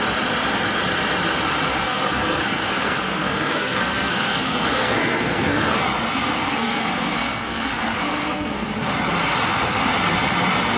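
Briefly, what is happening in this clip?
Oxy-fuel heating torch flame burning with a steady rushing hiss as it heats spots on a steel beam, heat-straightening the beam's welding distortion.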